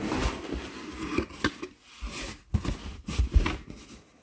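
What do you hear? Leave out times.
A graphics card's retail box and packaging being opened and handled: irregular rustling, scraping and tearing, with a few sharp clicks and knocks.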